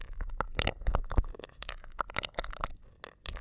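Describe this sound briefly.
Close-miked mouth sounds: rapid, irregular wet clicks and smacks of lips and tongue around a straw held between the lips, over a low rumble.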